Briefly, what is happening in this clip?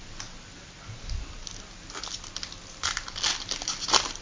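The foil wrapper of a trading-card pack is torn open and crinkled.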